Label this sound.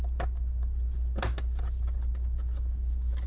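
plastic clips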